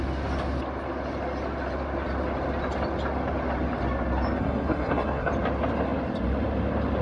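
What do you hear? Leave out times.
Zoomlion ZD160S-3 crawler bulldozer's diesel engine running steadily under work, with the tracks clanking.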